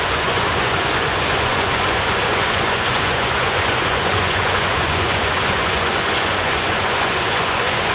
Maribor, Drava, near power station - walk along little canyon
below the street, alongside river Drava, i found a hidden narrow canyon, quite difficult to get here. the water of a little creek runs down in cascades. hum of the river power station.
(SD702, AT BP4025)